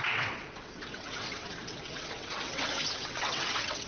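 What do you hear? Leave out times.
Congregation applauding.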